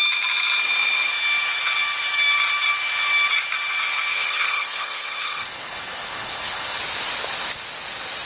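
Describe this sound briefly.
Pneumatic die grinder with a tapered burr spinning at high speed, a steady high-pitched whine while it grinds down staple tips on a plastic headlight tab.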